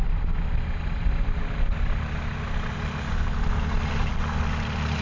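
Cessna 182P Skylane's six-cylinder Continental O-470 engine and propeller at full takeoff power during the takeoff roll: a steady low drone that grows louder and brighter about three seconds in.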